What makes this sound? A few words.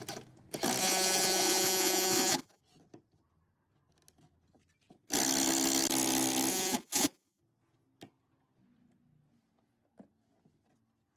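cordless drill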